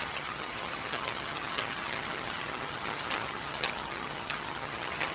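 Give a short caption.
Steady rain falling, with single drops striking sharply here and there through the even hiss.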